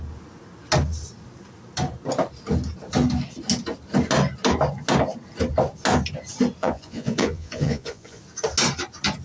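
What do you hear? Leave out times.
Screwdriver working out the cover screws of a breaker panel, giving runs of quick sharp clicks in several spells with short pauses between.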